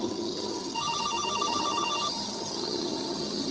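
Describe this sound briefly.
Telephone ringing.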